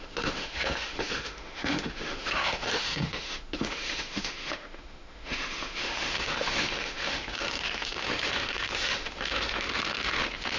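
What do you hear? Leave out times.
Unboxing handling noise: a cardboard box being opened and handled, with scattered clicks, knocks and short rustles.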